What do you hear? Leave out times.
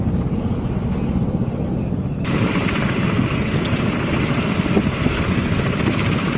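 A steady low rumble of wind on the microphone.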